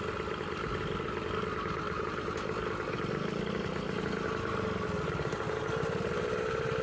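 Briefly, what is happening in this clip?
Small motorcycle engine running under way.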